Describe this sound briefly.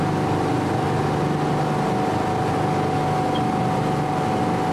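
Motor boat under way at a steady cruising speed: engine drone holding several steady tones over a constant rush of water and wind.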